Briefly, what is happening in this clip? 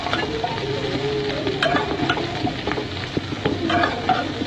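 Metal spatula scraping and clicking against a wok as green chillies and pork are stir-fried, with a light sizzle of the food frying underneath.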